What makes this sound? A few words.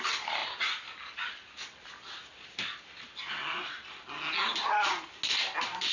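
dog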